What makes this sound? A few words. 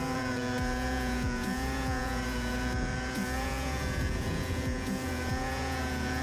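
snowmobile engine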